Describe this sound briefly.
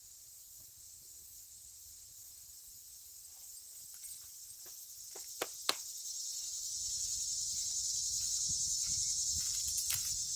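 Summer insects buzzing in a steady high drone.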